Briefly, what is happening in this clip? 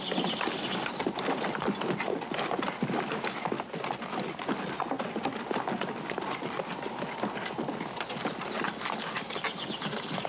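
Horse hooves clip-clopping along with a horse-drawn cart.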